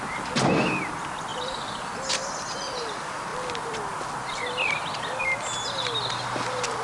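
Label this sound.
door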